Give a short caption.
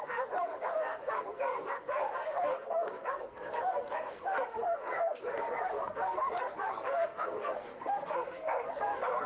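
A large group of shelter dogs barking and yelping at once, a dense, continuous chorus of overlapping barks with no pause.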